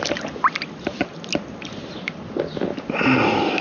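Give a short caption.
Soft water sounds and small drips as a small largemouth bass is held down in shallow lake water.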